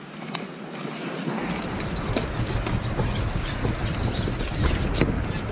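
Carbon fishing pole rubbing and scraping as it is handled, lifted and slid back out, with small clicks and a low rumble. It gets louder about one and a half seconds in.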